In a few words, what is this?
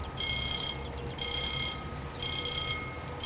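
crossing alarm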